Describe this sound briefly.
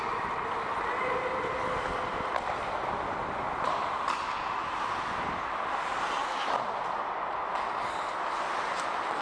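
Ice hockey skates gliding and scraping on rink ice, a steady hiss, with scattered sharp clacks of sticks and puck.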